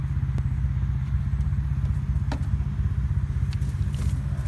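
A vehicle engine idling steadily, a low even rumble with a fast pulse.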